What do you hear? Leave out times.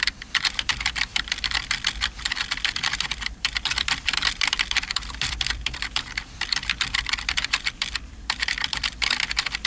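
Rapid typing on a keyboard.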